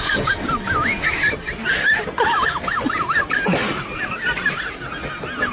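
Husky-type dog whining, a run of high wavering cries that rise and fall in pitch, with one short loud noise a little before four seconds in.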